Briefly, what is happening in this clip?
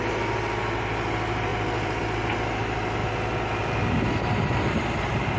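Sumitomo crawler excavator's diesel engine running steadily as the boom swings and the bucket works the sand.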